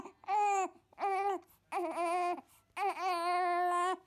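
Newborn baby crying in a run of short wails, about five in quick succession, the last and longest one near the end. The baby is hungry.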